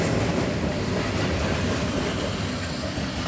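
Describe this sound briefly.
Cars of a Norfolk Southern manifest freight train rolling past: a steady rumble of steel wheels on rail, broken by frequent short wheel squeals and clicks.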